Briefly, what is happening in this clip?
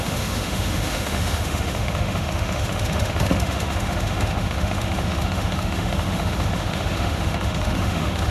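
Diesel engines of a JCB 3DX backhoe loader and a Sonalika tractor running steadily with a low rumble while the loader works.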